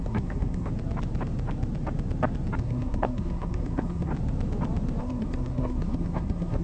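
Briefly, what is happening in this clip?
Steady low hum of a stopped patrol car's engine idling, heard from its dash camera.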